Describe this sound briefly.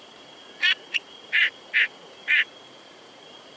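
Dendropsophus norandinus tree frog calling in short, rapidly pulsed creaking notes.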